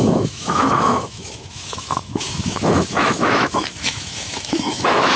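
Dry, cut rice straw rustling and crunching in irregular bursts as it is stirred or stepped through, with a louder burst near the end.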